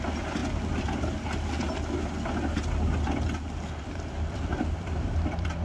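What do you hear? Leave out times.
Heavy diesel earthmoving machinery running with a steady low engine drone.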